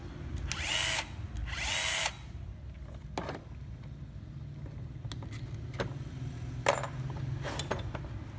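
Bosch GDR 120-LI cordless impact driver's motor spinning briefly without load, twice, each burst about half a second with a rising whine. A few sharp metallic clicks follow as bits and the holder are handled, over a steady low hum.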